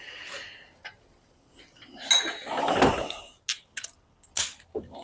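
Irregular metal clinks and clicks of a ratchet and 14 mm socket working on the alternator's bottom anchor bolt, with a single sharp click about four and a half seconds in being the loudest.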